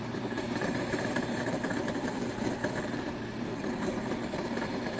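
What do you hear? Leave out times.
Corded electric tiller-cultivator running steadily, its spinning tines churning and scraping through compacted snow.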